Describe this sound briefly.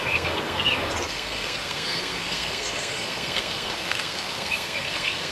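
Outdoor forest ambience: a steady, even rushing noise with a few short bird chirps.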